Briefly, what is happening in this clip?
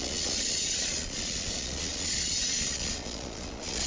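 Double-stack intermodal freight cars rolling past close by: a steady rumble of steel wheels on rail.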